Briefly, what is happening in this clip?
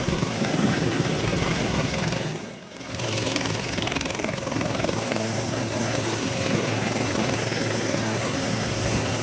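Bell 412 twin-turbine helicopter running on the ground with its rotor turning: a steady turbine whine over the rotor's low hum.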